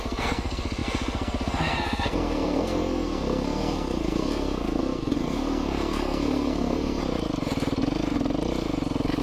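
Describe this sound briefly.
Dirt bike engine revving up and down unevenly.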